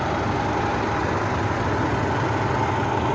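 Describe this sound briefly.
Heavy-duty diesel engine of a Freightliner Cascadia semi tractor idling steadily, a constant low hum.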